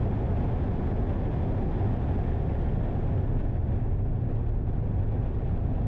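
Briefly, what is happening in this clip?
Mazda MX-5's four-cylinder engine at speed, heard from inside the cabin with wind and road noise.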